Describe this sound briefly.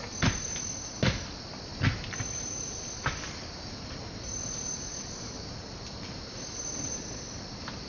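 Steady chorus of forest insects.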